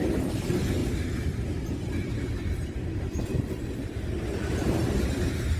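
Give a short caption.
Loaded-style coal gondola cars of a freight train rolling past close by: steel wheels running on the rails with a steady, deep rumble and occasional clacks.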